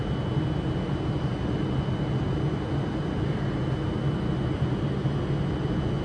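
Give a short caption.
Avanti West Coast train standing at the platform, its onboard equipment giving a steady low hum with a thin, constant high-pitched whine over it.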